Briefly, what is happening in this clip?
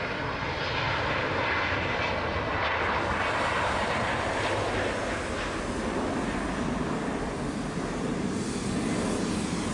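Jet engines at takeoff thrust.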